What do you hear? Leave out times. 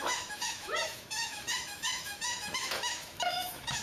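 Several Xoloitzcuintli puppies yipping and barking in play.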